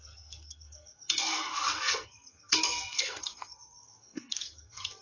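A metal spoon scraping against the side of a large aluminium pot of chicken curry as it is stirred: two rough strokes, then a few light clinks.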